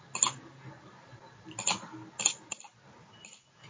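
A handful of faint, sharp clicks, irregularly spaced, over near silence; the loudest comes about half a second in.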